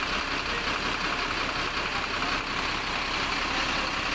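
Diesel engine of an ALS intercity bus idling steadily, running again after repair work.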